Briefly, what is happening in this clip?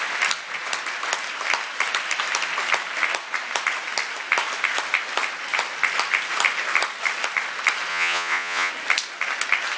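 Concert audience applauding: a dense, continuous patter of many hands clapping.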